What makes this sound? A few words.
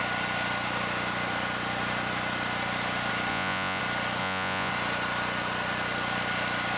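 generator engine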